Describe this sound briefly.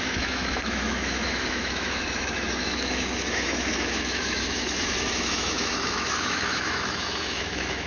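Model Class 66 diesel locomotive running round the layout hauling a train.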